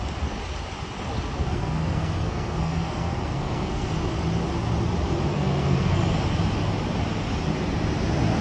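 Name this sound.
traffic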